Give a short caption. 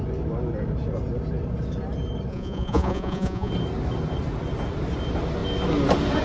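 Inside a Class 172 diesel multiple unit standing at a station platform: a steady low rumble from the train.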